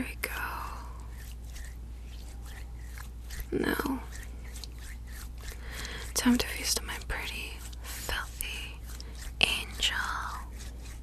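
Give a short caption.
Close-miked ASMR mouth sounds from a woman: many small wet clicks and lip smacks, broken by a few short, soft breathy vocal sounds and a whispered "very good" with a laugh.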